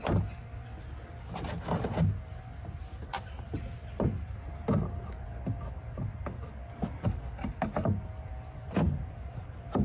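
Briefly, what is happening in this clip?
Screwdriver turning and prying loose the plastic quarter-turn clips of a car's engine-compartment cover panel: scattered sharp clicks and knocks of plastic and metal, about a dozen, irregularly spaced.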